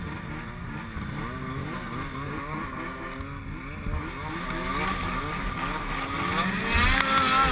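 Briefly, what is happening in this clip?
Snowmobile engines running steadily at idle.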